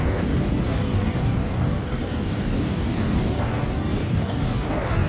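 Arctic Cat snowmobile running at about 60–70 mph on a groomed trail, a steady engine-and-track rumble with wind noise on the microphone.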